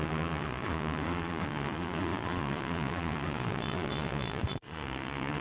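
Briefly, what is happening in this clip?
Road traffic on a wet road: a container truck and a motorcycle passing, engines running under a steady hiss of tyres on the wet surface.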